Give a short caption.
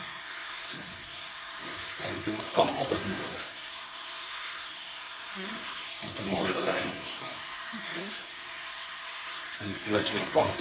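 Electric hair clipper running with a steady buzz, cutting short hair over a comb in repeated short passes.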